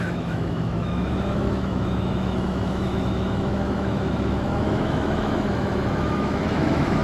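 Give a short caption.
Heavy diesel engines of a telehandler and a lorry working under load as the telehandler drags the lorry, stuck in mud, out on a tow strap, with a reversing alarm beeping repeatedly.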